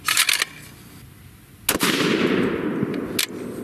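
A single shot from a custom 7mm PRC bolt-action rifle with a three-port muzzle brake, about two seconds in, sharp and loud, followed by a rumbling tail lasting about a second and a half with a second sharp crack in it. A few light clicks come before the shot and again at the very end.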